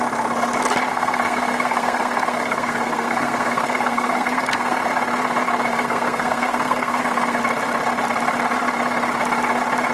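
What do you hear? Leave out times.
Johnson 25 hp outboard motor idling steadily at an even pitch.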